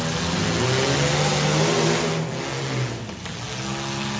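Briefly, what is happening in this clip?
Compact demolition-derby cars' engines revving hard and falling back again and again as the cars push and shove in the mud.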